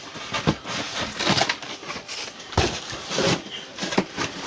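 Cardboard box and packaging being handled during an unboxing: irregular rustling with scattered knocks and clicks.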